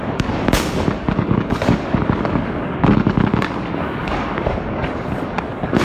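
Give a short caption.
Many fireworks going off at once: a dense, unbroken crackle of bangs.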